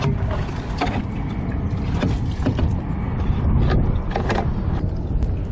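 Several sharp clicks and knocks, spread irregularly over a few seconds, from fishing gear and line being handled on a plastic fishing kayak, over a low steady rumble. A louder steady rushing noise cuts off just after the start.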